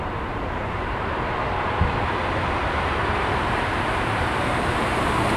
Mercuriusweg. Brinckhorst - Mercuriusweg ground
Mercuriusweg ground. Brinckhorst sound mapping group project.